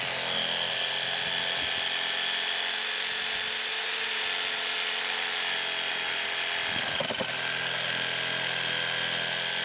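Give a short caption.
Power saw running with a steady high whine, cutting fruit-tree branches into firewood chunks.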